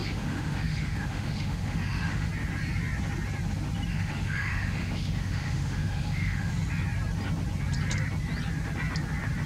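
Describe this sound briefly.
A chorus of many birds calling, dense and continuous.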